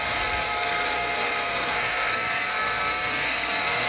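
Small electric rotary polisher with a 3-inch foam polishing pad, running at a slow steady speed and giving a steady motor whine while it buffs sanding scratches out of the clear coat on a painted wheel.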